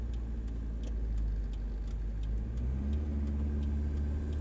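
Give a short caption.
1993 Toyota Hilux engine heard from inside the cab while driving. The engine note climbs and drops again several times as it goes through the gears.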